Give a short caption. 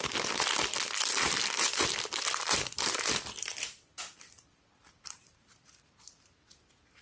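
Thin plastic piping bag crinkling and tearing as soft clay is squeezed out of it by hand.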